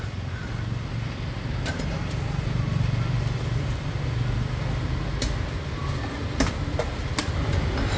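A motor vehicle's engine running close by and growing louder, with a few sharp knocks over it.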